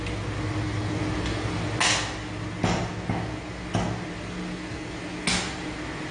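Cleaver chopping meat on a wooden stump chopping block: about six sharp chops at uneven intervals, the loudest about one and a half seconds in. A steady low hum runs underneath.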